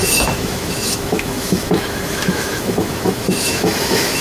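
Fingers rubbing grease around the Celestron C11's inner baffle tube: faint, irregular rubbing with small clicks.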